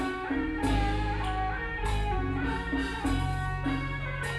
Beitou - Taiwanese Opera
Taiwanese Opera, Sony PCM D50 + Soundman OKM II
Taipei City, Taiwan, 21 July 2013, 15:06